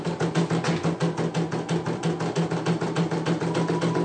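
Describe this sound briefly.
CNY E900 portable computerised embroidery machine stitching a design: a steady, rapid rhythm of needle strokes over a steady hum.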